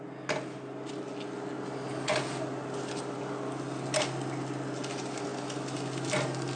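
Fried, breaded fish pieces being dropped one at a time into an electric skillet, each landing with a light tap, four taps in all. A steady low hum runs underneath.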